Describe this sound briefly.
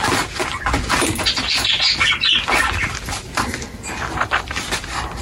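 Young cockatiels sand-bathing: wings flapping and sand scattering in short, irregular bursts with small clicks.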